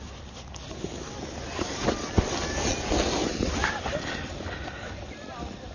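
A sled sliding over packed snow, a scraping hiss that swells about two seconds in and fades as it moves away, over a low rumble of wind on the microphone.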